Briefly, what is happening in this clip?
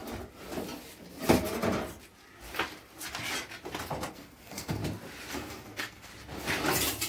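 A homemade wooden lever-driven machine being worked by hand: irregular wooden knocks, creaks and scrapes.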